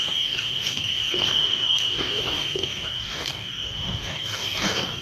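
Steady high-pitched chirring of night insects, with scattered faint clicks and rustles from hands eating rice off banana leaves.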